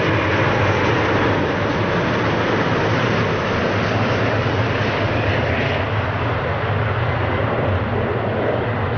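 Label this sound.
jet airliner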